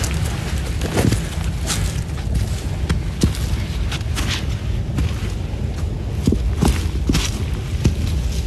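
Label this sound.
footsteps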